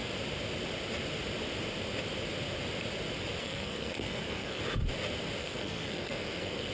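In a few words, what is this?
fire steel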